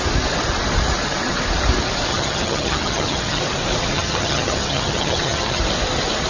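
Steady heavy rain with gusting wind during a thunderstorm.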